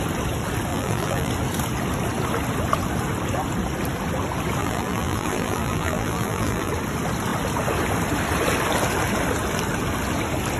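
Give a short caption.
Fast-flowing river water rushing steadily.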